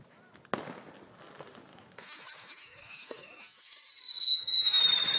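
Lady Bug ground-spinner firework whistling loudly, a single tone that starts about one and a half seconds in and slowly falls in pitch for three and a half seconds. A hissing crackle joins it in its last second.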